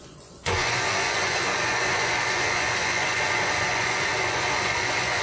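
KitchenAid Artisan stand mixer switched on about half a second in, its motor then running steadily with a whine while the beater stirs a light mix of warm water and yeast.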